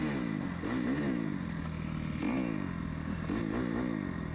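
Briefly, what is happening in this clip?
Kawasaki four-stroke dirt bike engine heard from the rider's position.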